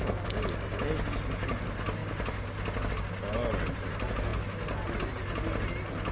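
Engine of a vintage open-cab truck running at low speed as it rolls slowly past, a steady low drone.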